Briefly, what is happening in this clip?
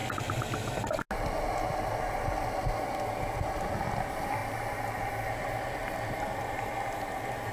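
Muffled underwater sound picked up by an action camera inside its waterproof housing: a steady low rumble and hiss.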